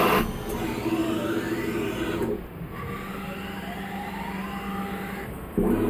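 Tormach CNC mill spinning a workpiece at 3000 rpm while a turning tool cuts it; the loud cutting noise stops about half a second in. The spindle then runs on with a steady hum while the table's axis drives whine, rising and falling in pitch as the table moves, and a loud stretch like the cutting noise returns briefly near the end.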